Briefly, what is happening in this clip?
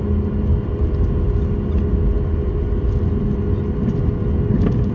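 Cabin noise of a Boeing 737 MAX 8 taxiing, its CFM LEAP-1B engines running at taxi thrust: a steady rumbling drone with a steady hum on top and a lower hum that fades in and out.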